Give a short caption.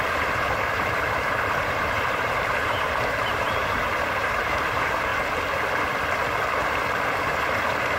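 Stream water pouring over a low weir, a steady, even rush of water.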